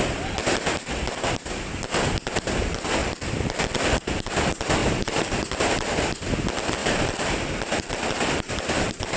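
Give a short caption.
Aerial fireworks going off in rapid succession: a dense, continuous run of sharp pops and crackles as shells launch and burst one after another.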